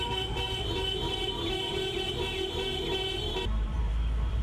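Car horns honking continuously, several held tones sounding together over traffic noise. Near the end the sound cuts abruptly to a deep, low rumble.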